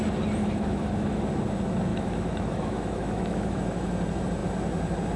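Cessna 172 Skyhawk's four-cylinder Lycoming engine and propeller running at low power, heard inside the cabin as a steady drone, while the plane rolls out on the runway just after landing.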